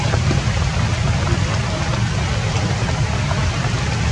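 Steady outdoor background noise: a constant low rumble with an even hiss above it, and no distinct animal calls.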